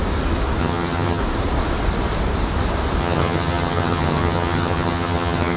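Waterfall rushing steadily, with a high insect chirp repeating evenly about four times a second over it.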